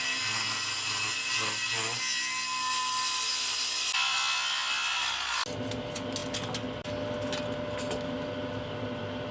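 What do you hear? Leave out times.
Table saw ripping ash hardwood boards, the blade running steadily under load with a noisy whine.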